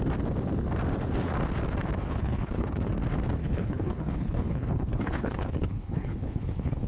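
Heavy wind buffeting the microphone on a Hurricane deck boat running at speed, over the rush of water along the hull and the boat's engine.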